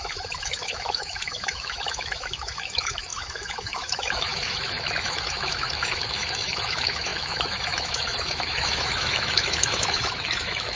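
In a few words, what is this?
brook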